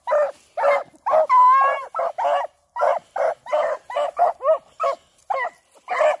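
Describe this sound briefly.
A pack of beagles baying almost continuously as they work a scent trail through brush, several voices overlapping in quick yelps and bays.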